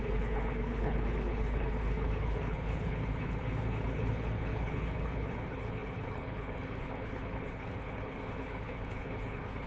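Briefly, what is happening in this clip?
Solaris Urbino 18 articulated city bus running, heard from inside the cabin.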